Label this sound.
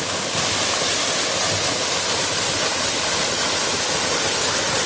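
waterfall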